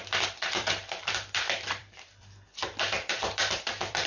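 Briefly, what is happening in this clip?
Oracle cards being shuffled by hand: rapid clicking and flapping in three long runs.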